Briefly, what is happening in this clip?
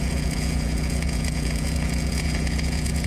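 An engine runs steadily.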